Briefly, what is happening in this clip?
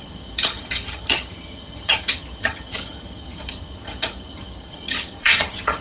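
Metal fork tines pressing down the edges of puff pastry in a disposable aluminium foil pan, sealing them: irregular clicks and taps of the fork on the foil, with a few longer rustles of the foil pan.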